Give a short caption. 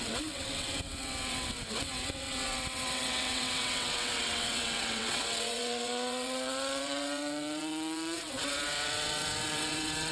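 Modenas KR3 two-stroke V3 racing motorcycle engine heard on board at speed.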